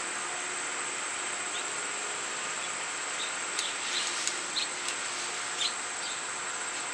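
Steady outdoor hiss with a thin, constant high-pitched tone. A few faint light clicks and ticks come a little after halfway, as tiny screws and plastic grip-cover parts are handled on the handlebar.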